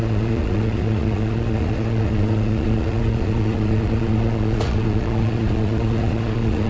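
Steady background hum, from mains or an air handler, with one faint click about four seconds in. No sound of the knife on the soap stands out.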